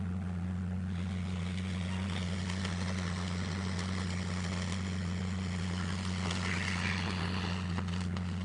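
A lit handheld firework spraying sparks, hissing from about a second in until near the end, with a few crackles near the end. A steady low hum runs underneath throughout.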